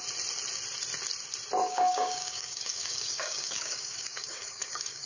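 Sliced onions sizzling steadily in hot oil in an aluminium pressure cooker. A few clinks sound over the sizzle, one about two seconds in ringing briefly.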